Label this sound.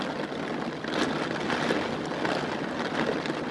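rain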